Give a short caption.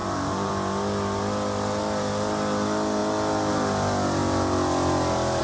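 A pulling truck's engine held at high revs as it drags a weight-transfer sled down a dirt track, its pitch wavering up and down and getting louder as it comes closer.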